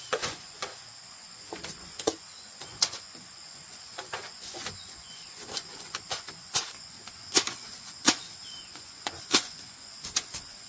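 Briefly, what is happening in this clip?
Irregular sharp knocks and clacks of bamboo being worked by hand, as poles are cut and split slats are fitted into a coop wall. Under them runs a steady high insect drone.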